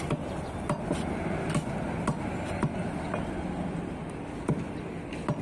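Large butcher's knife chopping beef on a round wooden chopping block: sharp chops roughly every half second, with a pause of about a second and a half before the last two.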